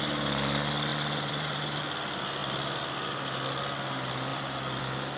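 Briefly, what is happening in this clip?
Belarus tractor's diesel engine running steadily while pulling a trolley heavily loaded with sugarcane, heard close up.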